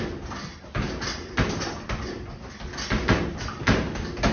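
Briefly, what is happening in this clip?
Basketballs being shot rapid-fire at an arcade basketball machine.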